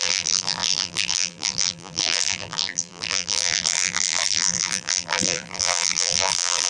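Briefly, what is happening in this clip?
Crinkling and rustling of a Cadbury Shots foil-lined chocolate wrapper being opened and handled by hand.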